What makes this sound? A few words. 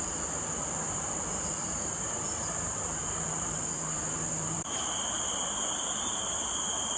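insects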